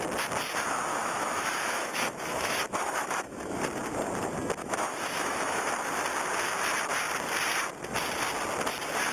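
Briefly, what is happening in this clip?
Loud, steady wind rushing over the microphone of an onboard camera on an FPV Raptor model plane in flight, dipping briefly a few times.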